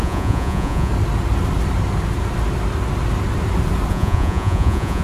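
Steady low rumble of engine and tyre noise inside the cab of a box van driving along a highway.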